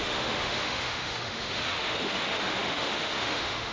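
Surf breaking and washing up a sandy beach, with wind buffeting the microphone; the wash swells louder for a couple of seconds around the middle.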